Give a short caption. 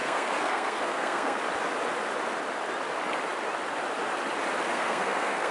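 Steady rush of river current running over rocks.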